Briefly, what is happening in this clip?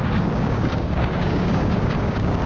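Sport motorcycle at expressway speed.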